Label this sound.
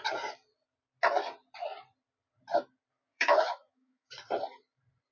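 cough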